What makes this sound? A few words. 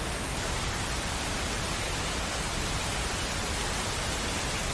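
rain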